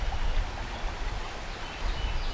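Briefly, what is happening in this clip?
River water running steadily, a continuous rushing noise with a strong low rumble.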